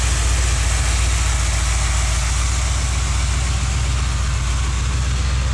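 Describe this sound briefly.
Chevrolet ZZ 502 big-block V8 with a four-barrel carburettor, idling steadily with a deep rumble.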